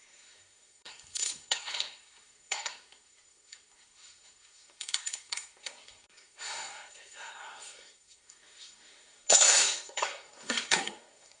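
Metal tools clinking and knocking against the rear shock mounting of a 1983 Maico 490 dirt bike as the shock bolt is worked out. The clinks are scattered, with a louder cluster of clanks near the end.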